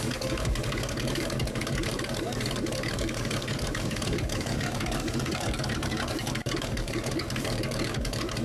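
Inboard V8 engine of a wooden ski boat idling steadily.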